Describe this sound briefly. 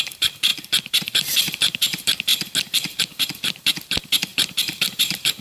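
Gear teeth being cut on a lathe, broaching-style.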